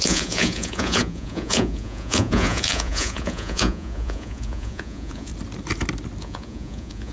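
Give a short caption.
Hands stretching, folding and pressing thick slime, giving irregular clusters of sharp crackling pops and sticky clicks, with a few quieter spells in between.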